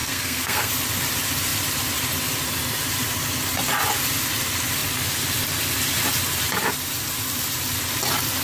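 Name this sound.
stir-frying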